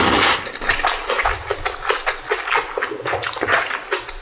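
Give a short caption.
A person eating instant ramen noodles with bean sprouts close to the microphone.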